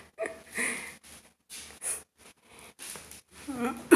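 A person breathing and laughing softly close to the microphone in short puffs, with a brief louder vocal sound near the end.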